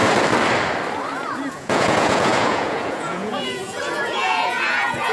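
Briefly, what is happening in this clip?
Firecrackers going off in a rapid, irregular string of sharp cracks for most of the time.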